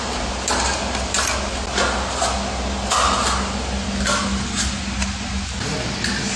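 A flexible plastic spatula scrapes and spreads paint across a wall in short strokes at uneven intervals, about eight of them, over a steady low hum.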